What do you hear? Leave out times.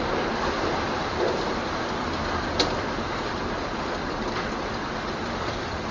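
Steady rain falling outside a window, with a few sharp taps of drops.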